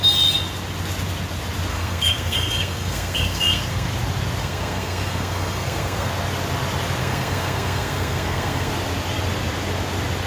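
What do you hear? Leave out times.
Road traffic: a steady low rumble of passing engines.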